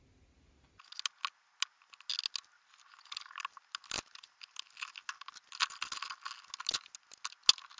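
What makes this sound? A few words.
handling noise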